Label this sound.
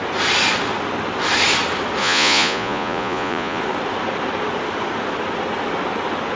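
robot car motor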